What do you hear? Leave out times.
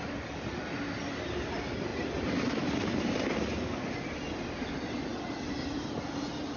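CSX intermodal freight train's double-stack container cars rolling past, a loud, steady noise of steel wheels running on the rails.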